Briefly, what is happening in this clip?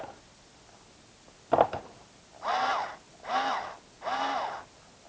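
A bird calling.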